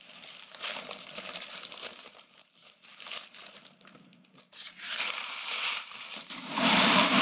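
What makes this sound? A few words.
card pack wrapper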